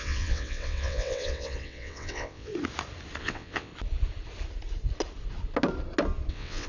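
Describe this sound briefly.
Camp cookware being handled.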